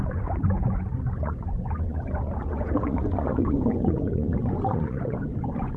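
Muffled underwater ambience: a steady low rumble with faint, irregular bubbling and crackling, and no high tones.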